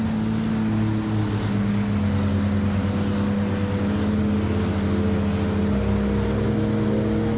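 Jet ski engine running at speed with a steady drone, under the rush of water spray and wind.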